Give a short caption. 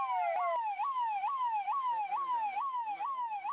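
Indian police siren in a fast yelp.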